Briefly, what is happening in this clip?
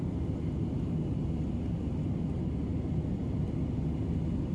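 Airliner cabin noise in flight: the steady low rumble of the engines and airflow heard inside the passenger cabin, with a faint steady high whine above it.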